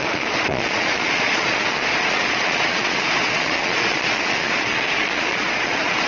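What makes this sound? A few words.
wind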